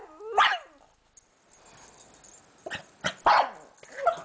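Pug barking in short, sharp barks: two near the start, a pause, then a quick run of five over the last second and a half.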